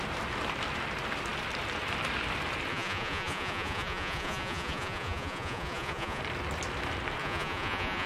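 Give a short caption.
Steady rain falling, an even hiss with faint scattered drop ticks, swelling slightly now and then.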